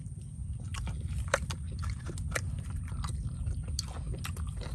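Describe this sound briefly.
Grilled chicken being eaten close to the microphone: a continuous run of quick wet clicks from biting, chewing and tearing meat off the bone.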